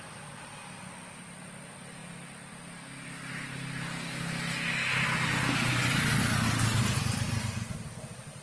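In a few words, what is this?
vehicle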